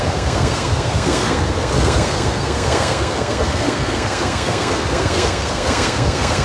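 Choppy canal water sloshing against a stone embankment close to the microphone, with wind rumbling on the microphone. A motorboat's engine comes closer under the water sound near the end.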